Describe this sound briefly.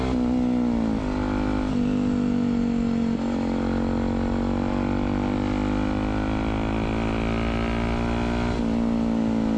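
Yamaha WR125 supermoto's single-cylinder four-stroke engine through an aftermarket exhaust, ridden at road speed. Its pitch rises under acceleration and falls back several times, between stretches of steady cruising.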